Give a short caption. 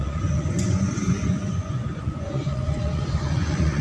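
A domestic cat purring steadily, a continuous low pulsing rumble, while it rolls contentedly on its back.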